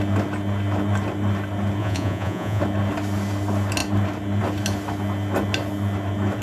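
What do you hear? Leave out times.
Grundig front-loading washing machine running mid-wash: a steady low hum with scattered light clicks.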